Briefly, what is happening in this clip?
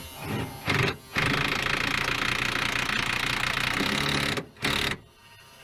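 A handheld power tool run on a suspension bolt in loud bursts.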